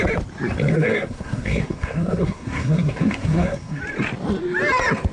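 Young Lipizzaner stallions squealing and screaming in a run of short calls, the loudest at the start and an arched squeal near the end: aggressive calls of colts sparring for rank in the herd.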